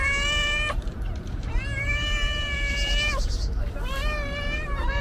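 Calico cat meowing loudly: a string of long, drawn-out meows, one carrying on from before, one through the middle, then two shorter ones near the end.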